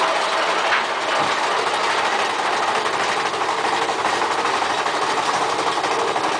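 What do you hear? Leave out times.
Big Thunder Mountain Railroad's mine-train roller coaster climbing a lift hill: a steady, dense clatter of the lift chain and the train's wheels on the track.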